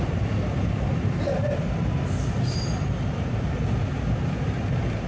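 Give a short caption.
R211S subway car running along the track, heard from inside the car: a steady low rumble from the wheels and running gear.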